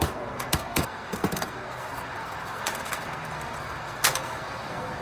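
Small sledgehammer striking a rain gutter leaf-guard mesh against a workbench to flatten its bends: a quick run of about eight blows, a pause, then one more blow.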